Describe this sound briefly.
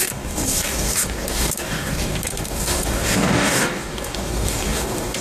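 Thick plastic cable ties being pulled tight around a truck's wiring harness.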